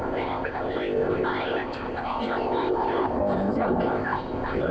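Chatter of many people talking at once, a continuous hubbub of overlapping voices with no single voice standing out.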